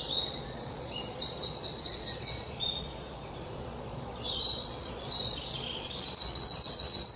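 Nature ambience of high-pitched, rapid chirping trills repeating in short runs, cutting out briefly about halfway through before fading back in.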